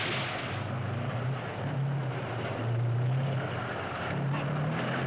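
Tank's diesel engine running in a low, steady drone, its pitch rising and falling as it revs.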